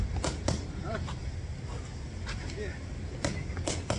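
Boxing gloves smacking focus mitts during pad work: two sharp hits a quarter-second apart about half a second in, then another quick pair near the end, a one-two combination each time.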